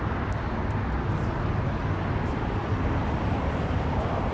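Boeing 787-9 Dreamliner's two turbofan engines at takeoff thrust, heard from a distance as a steady jet rumble that grows slightly louder as the airliner lifts off.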